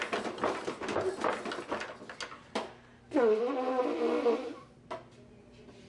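Baby laughing in short bursts. About three seconds in, a man blows his nose hard in one long, raspy honk.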